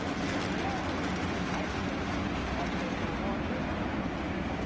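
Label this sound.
race car engine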